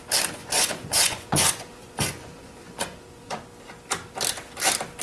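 Hand screwdriver driving screws into the plastic housing of a McCulloch Mac 3516 chainsaw. Each twist gives a short clicking rasp, about two or three a second, with a brief pause near the middle.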